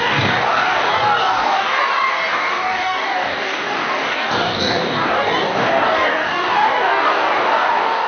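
Basketball dribbled on a hardwood gym floor, with a steady din of crowd and player voices echoing around the gym.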